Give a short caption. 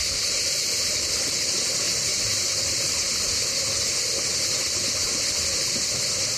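Steady rush of river water.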